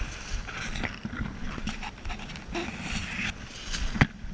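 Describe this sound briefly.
Irregular knocks, rattles and rustling from moving fast along a dirt trail, with the camera jostled by the movement.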